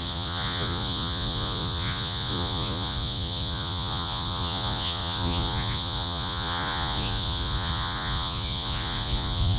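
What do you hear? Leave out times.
A steady, unbroken high-pitched insect chorus.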